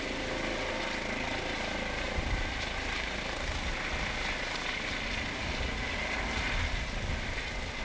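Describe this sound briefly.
Airbus EC135 (H135) rescue helicopter lifting off and climbing away: steady turbine and rotor noise.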